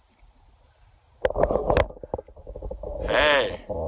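Handling noise on a phone's microphone: rubbing and knocks that start suddenly about one and a half seconds in, over a low rumble. Near the end comes a short vocal sound that rises and falls in pitch.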